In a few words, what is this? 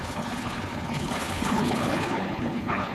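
liquid pouring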